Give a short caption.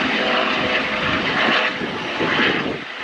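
US Coast Guard MH-65 Dolphin helicopter flying past, its turboshaft engines and rotors making a loud, steady noise with faint engine tones.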